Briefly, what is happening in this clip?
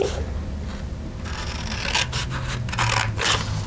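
Small scissors snipping through pattern paper in short, irregular cuts, trimming the corner squares off along score lines.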